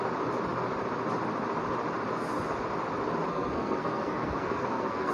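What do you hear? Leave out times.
A steady, even rushing noise with no speech.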